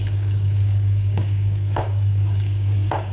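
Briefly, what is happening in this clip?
Plastic rice spatula stirring and scraping cooked rice with fried onions around a hot non-stick frying pan, with irregular taps against the pan over a light sizzle. A steady low hum runs underneath.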